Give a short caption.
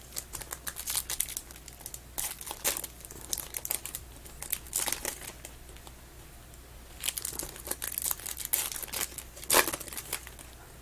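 Foil wrappers of Panini Contenders football card packs crinkling and tearing in the hands as the packs are opened, in irregular crackling bursts.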